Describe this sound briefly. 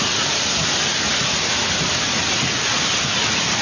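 Four steam locomotives heading a train and working hard, their exhaust blended into a steady, loud rush with no separate beats, heard from an open carriage window.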